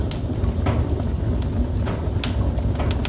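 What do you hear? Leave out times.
Wood fire burning in a fireplace: irregular sharp crackles and pops from the burning logs, a dozen or so scattered through, over a low steady rumble.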